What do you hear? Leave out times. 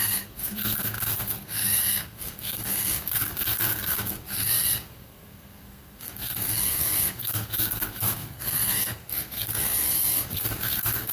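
LEGO Mindstorms EV3 MindCub3r robot turning and flipping a Rubik's cube: the servo motors whir and the plastic gears, arms and cube click.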